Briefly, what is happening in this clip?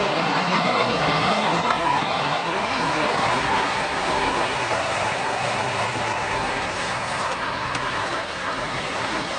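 Heavy-haulage MAN lorry pulling a low-loader with a locomotive aboard, its diesel engine running as it drives slowly up and past.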